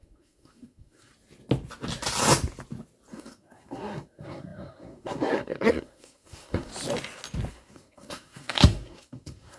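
Irregular rustling and rubbing of an arm and packaging right against the phone's microphone, in short bursts with a sharp knock about eight and a half seconds in.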